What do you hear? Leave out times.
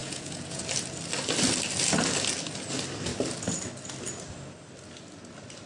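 A kitten scrambling in a woven fabric tote bag and pawing a plastic bag, making irregular bursts of rustling and crinkling.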